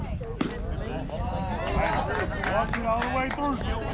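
A single sharp smack of a baseball at home plate about half a second in.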